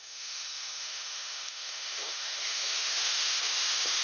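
Ground-spice masala sizzling and hissing in a hot wok as a little water is poured in from a clay pot to keep the spices from burning; the hiss swells about three seconds in.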